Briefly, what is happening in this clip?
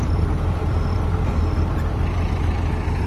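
Heavy diesel engines of a JCB backhoe loader and a combine harvester running steadily as the backhoe tows the harvester out of mud.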